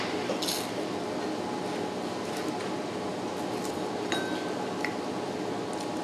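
Dishes and chopsticks clinking against tableware during a meal, with a couple of sharp clinks near the start over a steady background hum.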